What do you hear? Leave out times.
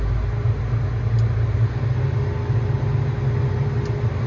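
Develon DX380 excavator's diesel engine running.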